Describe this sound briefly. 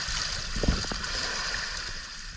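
Small sea waves sloshing and gurgling against a rocky shoreline, with wind rumbling on the microphone.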